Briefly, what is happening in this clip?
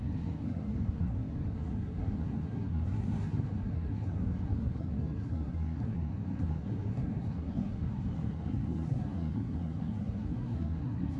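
Steady cabin noise of a coach bus cruising on an expressway: a continuous low engine drone and tyre rumble with a constant low hum, unchanging throughout.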